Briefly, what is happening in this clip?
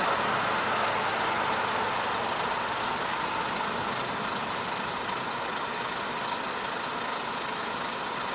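McDonnell Douglas MD-82 airliner's two rear-mounted Pratt & Whitney JT8D turbofans running at takeoff thrust during the takeoff roll: a steady jet roar with a whine, heard across the airfield.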